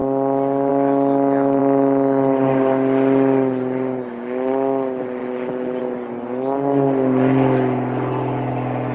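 Aerobatic monoplane's piston engine and propeller droning overhead during an aerobatic sequence. The pitch holds steady, then dips briefly twice as the plane manoeuvres.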